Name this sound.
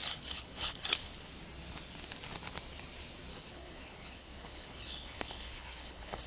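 fish cutting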